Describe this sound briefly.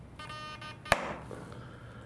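Small sharp metal clicks and taps from side cutters gripping and working a steel pin into a servo's mounting frame.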